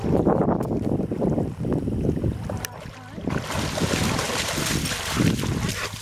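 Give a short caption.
Dogs splashing through shallow water as they wade ashore.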